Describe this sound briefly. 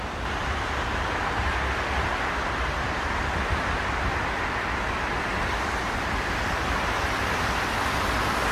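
Steady noise of highway traffic on rain-wet roads.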